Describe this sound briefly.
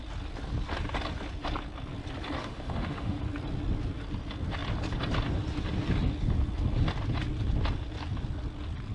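Mountain bike rolling down a dirt trail: a low rumble of the tyres over dirt and rocks, with frequent sharp rattles and clacks as the bike hits bumps, over a steady hum.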